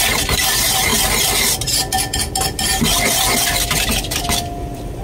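Acorn starch being mixed into water by hand in a metal bowl: fingers swishing through the thin slurry and rubbing against the bowl in small, irregular scrapes, the starch dissolving smoothly without lumps. The stirring dies down about four and a half seconds in.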